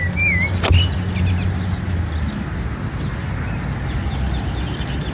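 Golf iron striking the ball: one sharp crack about half a second in. Birds chirp around it over a steady low rumble.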